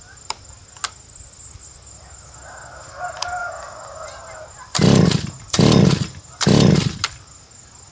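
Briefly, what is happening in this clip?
Gasoline brushcutter being pull-started by its recoil cord: a string of short pulls, each a brief burst of the engine turning over, in ones, twos and threes with pauses.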